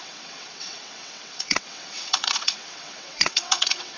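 Computer keyboard and mouse clicks: a few sharp, loud clicks, about a second and a half apart, with quicker, lighter key taps between and after them.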